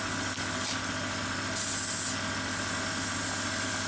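The oxygen spray gun of a GL3 oxygen facial machine lets out one short hiss of spray, about half a second long, about two seconds in. The machine's compressor runs with a steady hum underneath.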